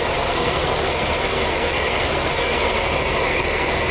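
1957 Ford Thunderbird's 312 Y-block V8 idling steadily with a fast, even pulse. Its ignition timing is set well retarded, as the timing light shows.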